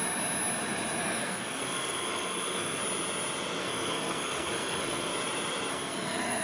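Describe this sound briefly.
Small model jet turbine, a JetsMunt VT80, running on the ground with a steady rush and a thin high whine.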